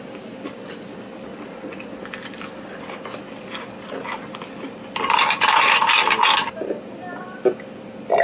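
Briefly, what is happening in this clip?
Ice cubes being cracked out of a plastic ice tray and tipped into a plastic storage bin.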